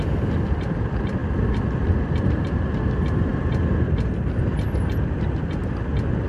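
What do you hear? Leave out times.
Motorcycle being ridden at road speed: its engine running steadily under heavy wind rumble on the microphone, with a scatter of small clicks.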